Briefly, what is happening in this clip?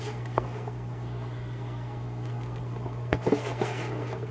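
Sunsun JP-032F internal aquarium filter pump running with a steady low hum.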